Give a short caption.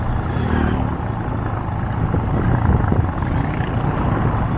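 Motorcycle engine running steadily while riding along at cruising speed.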